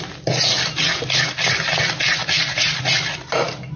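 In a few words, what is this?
spoon stirring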